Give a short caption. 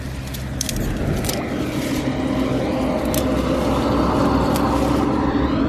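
A car going past.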